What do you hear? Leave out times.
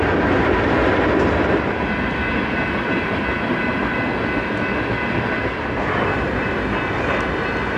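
Freight train cars (boxcars and tank cars) rolling past, their steel wheels making a steady rolling noise on the rails.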